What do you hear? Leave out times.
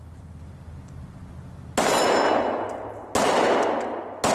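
Glock 19 Gen 4 9mm pistol being fired at a slow, steady pace.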